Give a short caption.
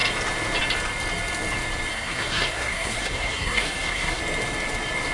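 Miniature model threshing machine driven by a small electric motor through a string belt, running: a steady high whine over a continuous rattle, with a few sharp clicks.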